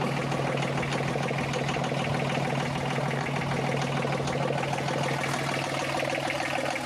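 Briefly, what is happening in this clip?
Volvo Penta marine diesel cold start.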